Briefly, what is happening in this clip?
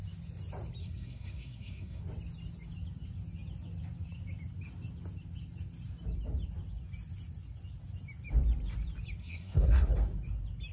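A flock of young chickens peeping and chirping continually, many short high calls overlapping, over a steady low hum.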